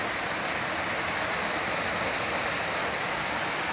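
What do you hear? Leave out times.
Small jungle stream rushing over rocks in a little cascade.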